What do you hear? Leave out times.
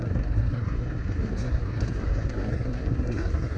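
A Zetor 6711 tractor's four-cylinder diesel engine running steadily as the tractor is driven, heard from inside the cab. Occasional short clicks and knocks are heard over the engine.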